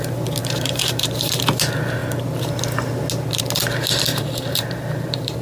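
Scattered light clicks, taps and rustles of paper and stickers being handled with metal tweezers and fingertips, with a wax-paper backing sheet crinkling, over a faint steady low hum. The sharpest click comes a little over one and a half seconds in.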